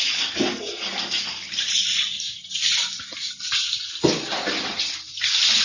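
Running water splashing onto a wet dog's coat and the tiled floor during a bath, coming in uneven surges.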